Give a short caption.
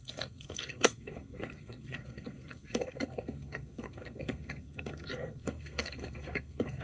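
Close-miked chewing and biting of an oven-roasted, spice-coated chicken drumstick: a soft steady chewing with frequent sharp clicks and crunches.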